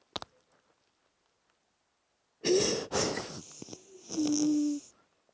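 A woman's loud breathy exhales, two quick ones about two and a half seconds in, followed by a short held moan near the end.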